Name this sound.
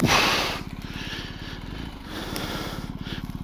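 motorcycle engine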